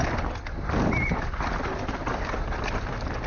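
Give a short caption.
Downhill mountain bike ridden fast over rough ground: wind rushing over the microphone with irregular knocks and rattles from the bike.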